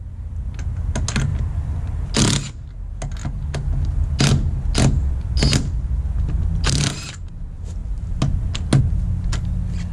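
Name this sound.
impact wrench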